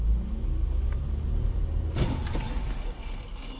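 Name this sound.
car crash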